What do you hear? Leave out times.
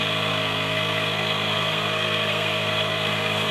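Aquarium air pump humming steadily, with the fizz of bubbles streaming up from the air stone.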